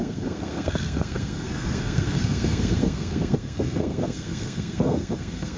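Aircraft engine noise from a plane passing the airport, swelling through the middle and fading near the end, under heavy wind buffeting on the microphone.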